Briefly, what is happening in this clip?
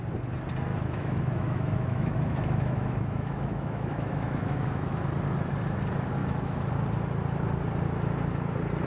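Motorcycle engine of a moving tuk-tuk (auto-rickshaw) running steadily under way, with road and traffic noise.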